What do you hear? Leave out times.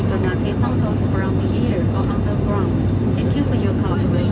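Cabin drone of an ATR 72-600 in flight: a steady low hum from its six-bladed turboprop propellers under a wash of air noise.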